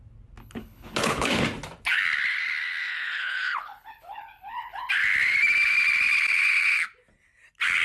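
A person screaming in fright at a cockroach on the floor: three long, high-pitched shrieks with short yelps between the first two. A brief rough noise comes just before the first shriek.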